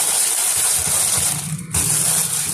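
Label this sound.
plastic cover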